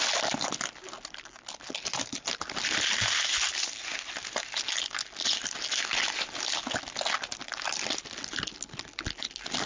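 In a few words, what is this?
foil wrapper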